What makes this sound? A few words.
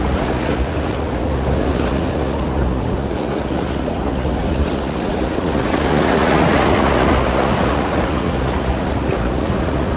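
ocean waves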